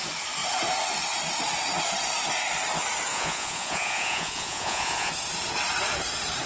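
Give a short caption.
Brig–Furka–Disentis No. 3 steam locomotive hissing steadily as steam vents from its open cylinder cocks.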